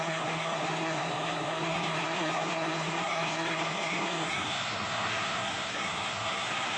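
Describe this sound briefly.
Combine harvesters running while their unloading augers pour grain into a grain cart: a steady machinery hum.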